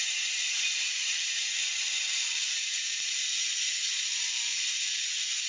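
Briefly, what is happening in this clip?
Freehub of a Hunt Four Season Dura Disc rear wheel buzzing as the wheel coasts after being spun by hand.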